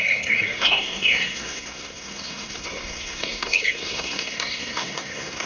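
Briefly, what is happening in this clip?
Hot oil sizzling as sliced onions and green chillies fry in a metal pot, with a steel ladle stirring and scraping.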